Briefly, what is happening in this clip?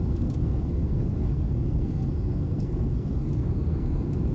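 Steady low rumble of engine and airflow noise inside a Boeing 767's cabin on final approach with the flaps extended.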